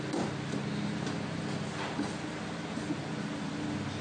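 A spoon stirring macaroni and cheese in a metal pot, with one sharp knock against the pot about a third of a second in and a few lighter clicks after, over a steady low hum.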